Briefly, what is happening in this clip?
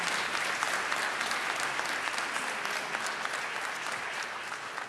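Concert audience applauding.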